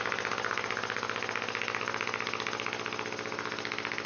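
Model Muncaster table steam engine running fast on steam from a small gas-fired boiler, its exhaust beating in a rapid, even rhythm over a steady low hum. The boiler pressure is near 60 psi, and the owner puts the speed at about 300 rpm.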